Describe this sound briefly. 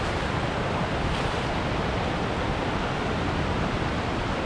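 Waterfall running: a steady, loud rush of falling water, even and unbroken.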